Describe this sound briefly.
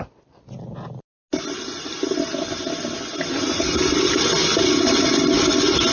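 Water running steadily from a tap in a thin stream and splashing onto the counter and into a mug.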